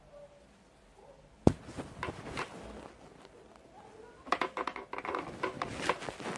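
Handling noise close to the microphone: a sharp click about one and a half seconds in, then clatter and rustle, and a busier run of clicks and knocks in the second half as things are moved about.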